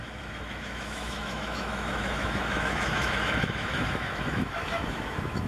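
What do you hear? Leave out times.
A freight train of empty flat wagons rolling past along the track.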